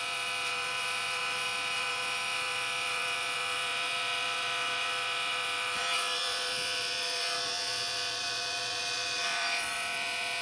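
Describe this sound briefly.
Wahl Magic Clip cordless hair clipper buzzing steadily as it is run over the nape of the neck, cutting the hair short in a fade.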